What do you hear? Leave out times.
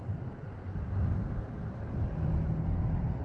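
1990 Ford Ranger pickup driving.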